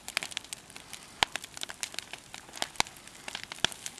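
Wood bonfire burning with a load of magnesium shavings in it, crackling with many irregular sharp pops, a few of them louder than the rest.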